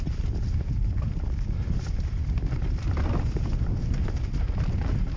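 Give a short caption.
YT Capra enduro mountain bike descending a rocky dirt trail at speed: tyres crunching over stones and leaves, with the bike rattling and knocking over the bumps, under a steady rumble of wind on the microphone.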